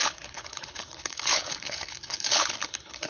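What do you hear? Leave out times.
Foil wrapper of a trading-card pack crinkling and tearing as it is opened by hand.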